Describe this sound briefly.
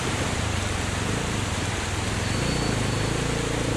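Motorcycle engine running and revving, its pitch rising and falling, over the steady rush of river water as the bike is ridden through a river crossing.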